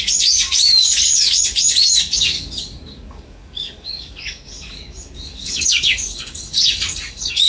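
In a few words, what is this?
birds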